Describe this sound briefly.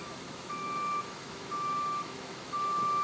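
Construction-site machinery engine running steadily.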